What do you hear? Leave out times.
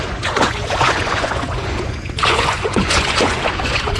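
A hooked bluefish splashing at the surface beside a kayak.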